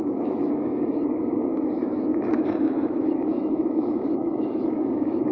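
Car cabin noise while driving: a steady low drone of engine and road noise heard from inside the car.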